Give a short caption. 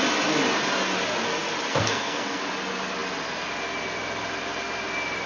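2003 Chrysler Town & Country's V6 engine idling just after being started for a leak test following a water pump replacement.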